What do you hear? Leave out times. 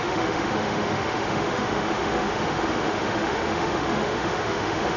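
Haier ESAQ406T Serenity Series 6,200 BTU window air conditioner running with its fan on high and its compressor on: a steady rush of air over a low, even hum. Its evaporator coil had iced up from too little airflow on low fan and is now defrosting on the high fan speed.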